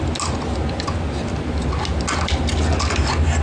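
Scattered small plastic clicks and taps from a Transformers figure's parts being turned and set into place by hand, with a louder click under half a second in, over a faint steady low hum.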